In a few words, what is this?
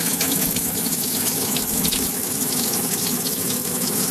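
live-well pump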